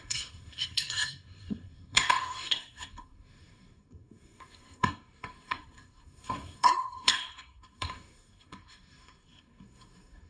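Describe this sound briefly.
Metal tyre levers and rim protectors clinking and knocking against each other and the motorcycle wheel rim as they are set in place to lever a tyre on by hand.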